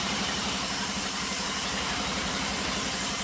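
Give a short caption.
Vertical sawmill bandsaw running steadily while a teak log is fed through the blade. Its drive makes a constant machine drone.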